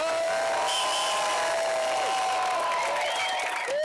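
Large crowd cheering at the end of a speech, with long held whoops from people close by over a wash of shouting and cheering.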